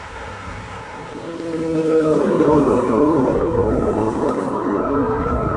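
A motor's steady hum swells in about one and a half seconds in and stays loud, over a light background hiss.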